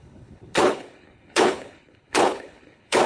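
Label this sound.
rifle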